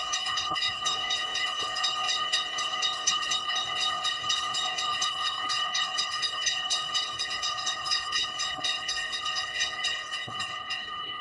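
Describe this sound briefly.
The electric bells of a Dutch AHOB level crossing ringing fast and continuously as the crossing closes.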